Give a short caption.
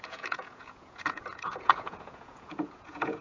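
Irregular taps and clicks from birds at a feeder.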